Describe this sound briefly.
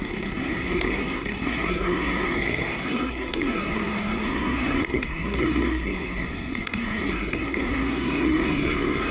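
Dirt bike engine running under way, its pitch rising and falling again and again with the throttle. Scattered sharp clicks run through it.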